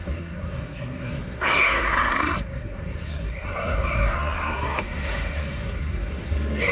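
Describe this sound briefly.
Domestic cat meowing repeatedly.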